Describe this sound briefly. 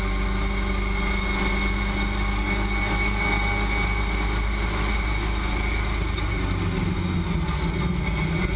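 Race car engine at full racing speed, heard from inside the cockpit.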